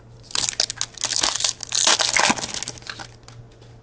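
Hockey-card pack wrapper crinkling and tearing as it is opened by hand, a dense run of crackly rustling lasting about two and a half seconds.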